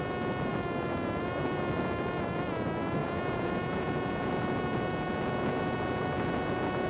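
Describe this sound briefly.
Parrot Disco drone's electric motor and pusher propeller whining at a steady high pitch over a rush of wind noise.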